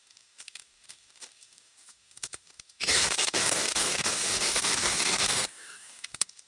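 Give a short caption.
Handheld Proxxon mini drill with a cutting disc grinding into model railway track, in two runs.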